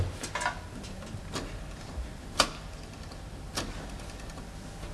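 A wall telephone's handset lifted off its hook with a few quick clicks, then single sharp clicks about a second apart as a number is dialled.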